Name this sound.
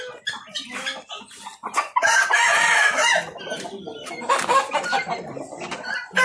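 chicken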